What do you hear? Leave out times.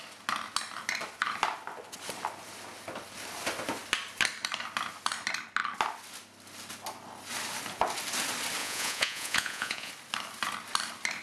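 Wooden toy clatter from a pound-and-roll tower: a child's wooden mallet knocking and wooden balls rattling and dropping through the tower, many irregular sharp knocks with no steady rhythm.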